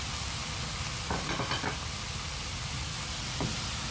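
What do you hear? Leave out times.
Mixed vegetables sizzling in oil in a frying pan while a wooden spatula stirs them.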